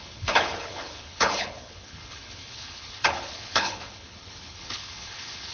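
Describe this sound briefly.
Stir-fried udon noodles and vegetables sizzling on a Blackstone griddle's steel cooktop, under about a dozen irregular sharp metal clacks and scrapes of spatulas striking and sliding on the plate as the food is tossed.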